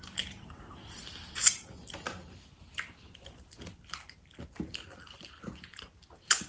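Close-up eating sounds of a person biting and chewing fried chicken: scattered crunches and wet mouth clicks, with one sharper, louder click near the end.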